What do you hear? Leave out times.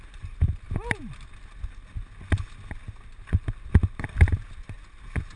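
Irregular knocks and rattles of a mountain bike jolting over loose stones on a rocky track, over a steady rush of wind on the microphone.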